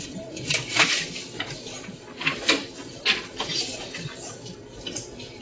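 Pencils scratching and tapping on paper at desks: irregular light ticks and scratches, a few each second.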